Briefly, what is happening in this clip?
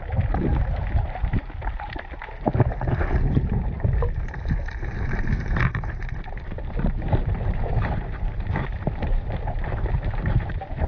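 Muffled underwater rumble and gurgling from water moving around a camera's waterproof housing as a freediver swims and works along the bottom, with occasional knocks and bubble sounds.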